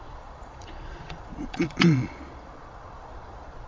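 FX Impact M3 PCP air rifle being loaded: a few small metallic clicks as the side lever is cycled to cock it and chamber a pellet, the loudest click about two seconds in, together with a short murmur from the shooter.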